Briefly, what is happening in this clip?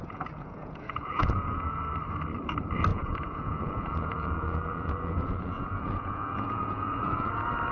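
Fat-tire electric bike riding along a trail.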